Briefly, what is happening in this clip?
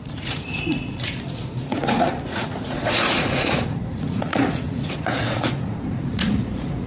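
Plastic packaging and bubble wrap crinkling as hands unwrap a parcel, with irregular sharper crackles among the rustling.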